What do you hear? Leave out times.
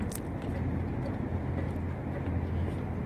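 Steady low rumbling noise.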